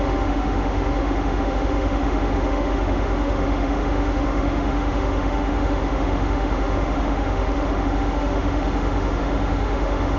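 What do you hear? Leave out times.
Hud-Son Badger firewood processor's engine running.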